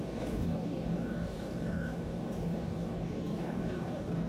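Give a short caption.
Toronto streetcar running between stops, heard from inside the car: a steady low hum with a constant drone and rolling rumble from the running gear.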